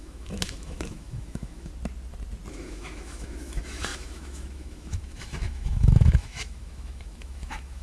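A small cardboard board book handled close to the microphone: fingers tapping and scratching on the stiff glossy pages, a soft rustle as a thick page is turned, and scattered sharp clicks. A dull low thump about two-thirds of the way through is the loudest sound.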